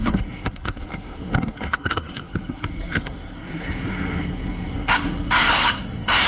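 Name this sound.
backup alarm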